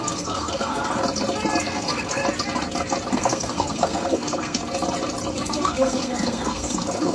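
Water trickling and splashing steadily in a turtle's glass tank, with many small splashes and drips.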